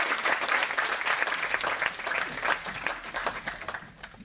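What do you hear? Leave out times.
Audience clapping and applauding.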